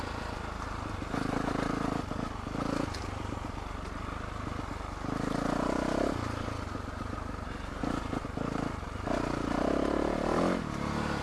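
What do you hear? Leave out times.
2022 Yamaha YZ450F dirt bike's 450 cc single-cylinder four-stroke engine under way on a dirt trail, its revs rising and falling again and again as the rider works the throttle.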